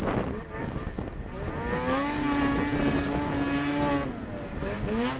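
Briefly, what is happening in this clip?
Snocross race snowmobile's two-stroke engine revving up and easing off over and over.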